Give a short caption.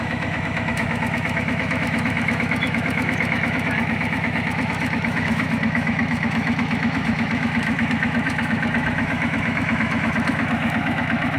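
Single-cylinder diesel engine of a two-wheel walking tractor running steadily with a fast, even chug.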